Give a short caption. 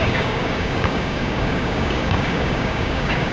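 About eight short, sharp clicks at irregular intervals over a steady background hiss.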